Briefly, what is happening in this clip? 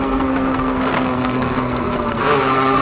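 Derbi Senda DRD 50 cc two-stroke single-cylinder engine running hard through an open sport exhaust while riding. It holds a steady high note for stretches, with several sudden steps and dips in pitch.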